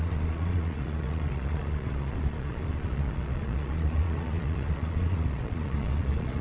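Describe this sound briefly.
Passenger train pulling slowly out of a station, heard from a carriage window: a steady low rumble of the moving train.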